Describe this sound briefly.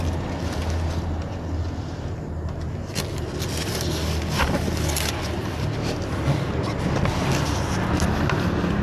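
Scattered knocks and scraping of loose wooden scraps being handled, over a steady low hum.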